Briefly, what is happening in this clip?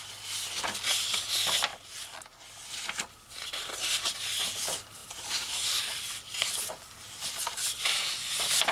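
Sheets of patterned paper being leafed through and slid over one another by hand.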